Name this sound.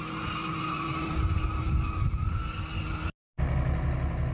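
tractor engine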